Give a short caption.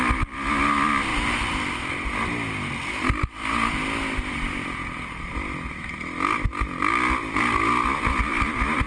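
Motocross bike engine heard up close from the bike itself, revving hard and easing off again and again so that its pitch keeps rising and falling. Its loudness dips briefly several times.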